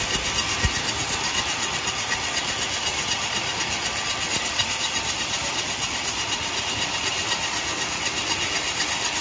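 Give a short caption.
Homemade vertical band sawmill cutting lengthwise through an old coconut log: a steady sawing noise of the blade in the fibrous wood.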